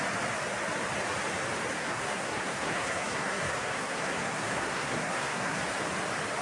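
Small creek in flood after heavy rain, its swollen flow rushing steadily past a bridge.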